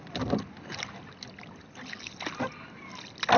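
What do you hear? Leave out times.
Water lapping against a small wooden outrigger canoe, with scattered knocks and thumps in the hull as a handline and the catch are handled.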